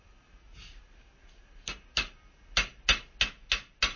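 Repeated hammer blows on metal, about three a second, starting about halfway in: an undersized 12-point socket being hammered onto a rounded-off bolt head on a front wheel hub and brake disc, to make it grip.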